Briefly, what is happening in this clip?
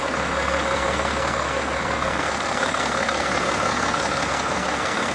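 Caterpillar C10 inline-six diesel engine in a Peterbilt 379 idling steadily, heard up close at the open engine bay, with a steady whine above the engine note.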